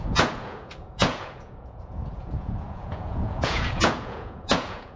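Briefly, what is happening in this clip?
Pistol shots from more than one shooter on a firing line: about eight sharp cracks at irregular intervals, some louder and nearer than others.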